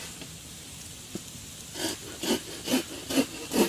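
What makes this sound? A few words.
hand saw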